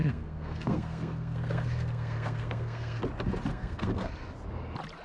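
Kayak hull scraping and rumbling over the shallow riverbed as it is pushed off the bank, with scattered knocks and clunks against the hull. The rumble stops about five seconds in, as the kayak floats free.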